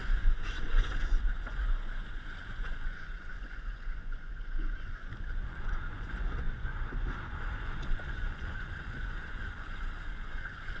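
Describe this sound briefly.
Water rushing along an RS100 sailing dinghy's hull as it sails through choppy water, with low wind rumble on the camera microphone. A few short knocks and splashes break through.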